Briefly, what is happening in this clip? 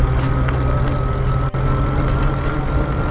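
Wind rushing over the action camera's microphone and tyres rolling on the trail while riding an electric bike, a steady noise with a deep rumble that shifts abruptly a few times.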